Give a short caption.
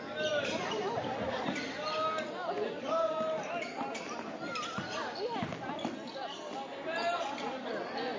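Basketball dribbled and bouncing on a hardwood gym floor during play, with people's voices calling out throughout, echoing in a large gym.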